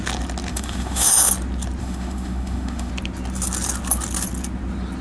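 Loose 90% silver US coins clinking and clattering as they are tipped from a plastic bag and shuffled by hand. The loudest clatter comes about a second in, and lighter clinks follow a few seconds later.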